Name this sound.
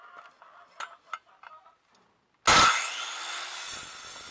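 circular saw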